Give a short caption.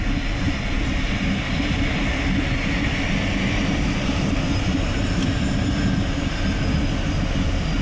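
Embraer Phenom 300E's twin Pratt & Whitney Canada PW535E turbofans at taxi idle, heard from inside the cockpit. A steady rumble runs throughout, with a faint high whine that drifts slightly in pitch.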